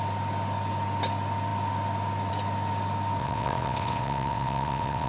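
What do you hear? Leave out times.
A steady low hum with a thin high-pitched tone held over it, and a few faint, brief clicks.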